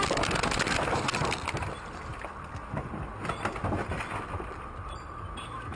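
A car crashing off the road at about 120 km/h. A sudden, loud burst of crunching and scraping impacts lasts about two seconds, then quieter clattering and rushing noise follows as the car slows to a stop.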